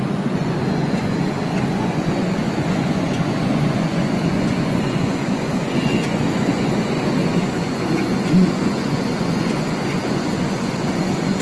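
Steady low rumble of city traffic rising from the streets far below a drifting hot air balloon.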